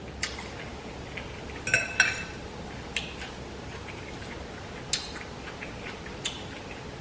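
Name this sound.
eating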